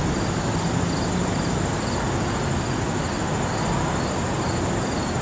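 Insects calling: a steady high-pitched trill with a softer chirp pulsing about twice a second, over a low background rumble. It stops abruptly near the end.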